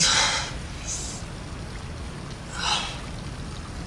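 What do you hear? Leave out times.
A man's sharp breaths of pain, two gasps.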